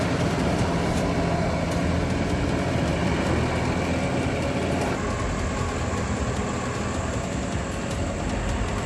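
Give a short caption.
John Deere 5305 tractor's three-cylinder diesel running steadily under load as its rotavator churns wet, muddy paddy soil.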